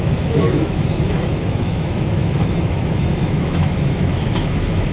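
Steady low rumble of roadside street noise and traffic, with a couple of faint clinks of steel serving utensils.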